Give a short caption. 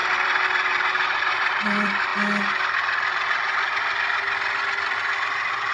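ScaleTrains model diesel locomotive running on layout track, its onboard sound system playing a steady diesel engine sound over the running noise of the model.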